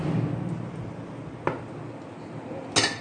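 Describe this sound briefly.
Metal cookware clanking: the tandoor's metal lid and the pizza pan knocking against each other and the wire rack.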